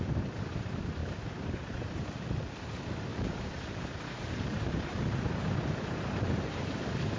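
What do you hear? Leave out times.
Wind buffeting the microphone of a camera on a moving vehicle, over the rumble of the vehicle driving along a rough, muddy road.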